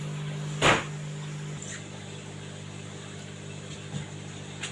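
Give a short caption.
Steady low mechanical hum of aquarium tank equipment.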